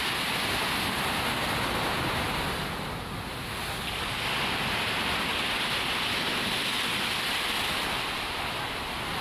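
Sea waves washing, a steady rushing noise that swells and fades in slow surges.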